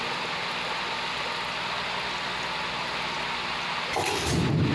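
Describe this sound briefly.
A W-F700-02 twin-nozzle weigh filling machine filling two plastic pails.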